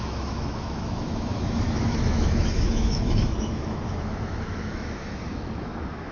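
Road traffic going past: a steady rush of vehicle and tyre noise that swells about one and a half to three and a half seconds in as a vehicle passes, then eases off.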